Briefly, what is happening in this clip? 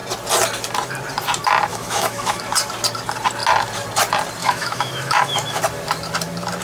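Utility knife blade scraping and cutting along the edge of an MDF board, trimming it flush with a speaker cabinet: irregular clicks and short scrapes throughout.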